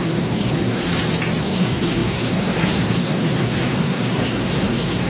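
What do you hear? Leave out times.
Flour-dredged butterfish fillets sizzling in hot oil in a stainless steel skillet.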